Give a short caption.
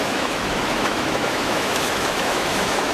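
Rough surf and wind rushing steadily, with a small boat's outboard motor running faintly underneath.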